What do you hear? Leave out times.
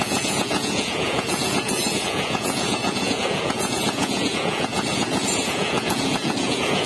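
Indian Railways passenger train coaches running past at high speed close by: a loud, steady rush of wheels on rail with clattering over the joints.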